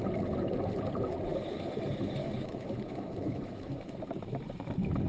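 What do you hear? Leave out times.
A scuba diver breathing through a regulator, heard underwater.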